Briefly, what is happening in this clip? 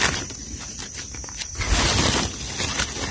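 Dry fallen leaves rustling and crackling as hands and a small knife work through the leaf litter and clean a freshly picked mushroom.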